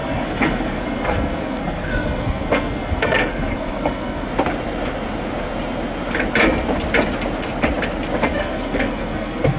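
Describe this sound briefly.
Tram train running along a narrow-gauge track, heard from on board: a steady running noise with frequent irregular clicks and knocks from the wheels and cars.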